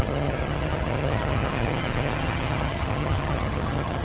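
Low, steady background rumble with a faint steady hum, swelling slightly in the middle.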